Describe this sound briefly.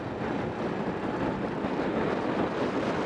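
Racing kart's engine running at speed on track, heard from an onboard camera, with wind noise on the microphone; a steady, dense sound without breaks.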